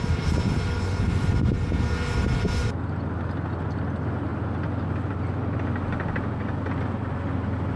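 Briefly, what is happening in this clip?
Armoured military vehicles driving: heavy engine rumble with a steady high whine and irregular low thumps.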